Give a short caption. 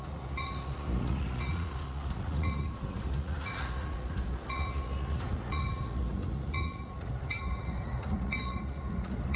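A first-generation diesel locomotive's engine running as the lone unit moves slowly along.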